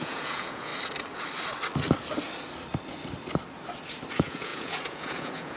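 A cloth rag rubbing and wiping over the main bearing caps and crankshaft of a stripped-down engine block, a scratchy rustling that comes in spells, with several light metallic clicks and taps.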